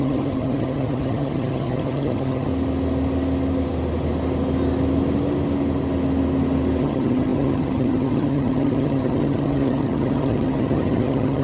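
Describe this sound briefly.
New Flyer XD60 Xcelsior articulated bus running steadily.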